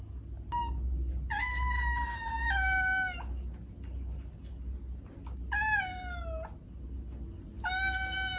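Domestic cat meowing again and again: the tail of one meow at the start, a brief chirp about half a second in, a long drawn-out meow that steps down in pitch partway, a shorter meow sliding down in pitch in the middle, and another meow near the end. A low hum runs underneath.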